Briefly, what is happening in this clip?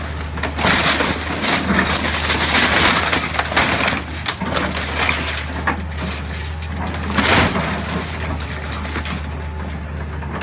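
A Hitachi excavator's bucket crushing and tearing apart a wooden house's roof and walls: repeated loud cracks, crunching and splintering of timber, shingles and siding as debris falls, over the steady low hum of the excavator's diesel engine.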